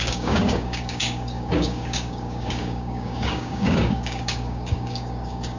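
Plastic Beyblade parts handled and fitted together in the hands, giving a few soft clicks and knocks over a faint steady hum.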